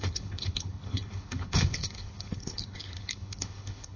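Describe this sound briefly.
A bunch of keys on a keyring jangling and clinking in the hand as they are sorted, with several sharp clinks.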